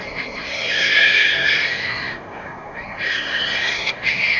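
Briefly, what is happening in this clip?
A flock of gulls calling, many overlapping cries at once. They come in two bursts.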